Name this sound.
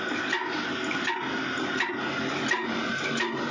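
diesel engine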